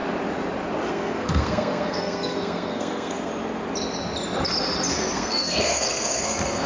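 A basketball bouncing once with a low thud on the court floor. Then sneakers squeak repeatedly in short high chirps as players move, over voices echoing in a large hall.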